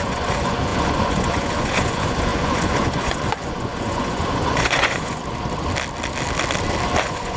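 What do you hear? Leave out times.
Wind rushing over the microphone of a bike-mounted action camera, with road bike tyre noise on asphalt, at about 40 to 54 km/h. Loud and steady throughout.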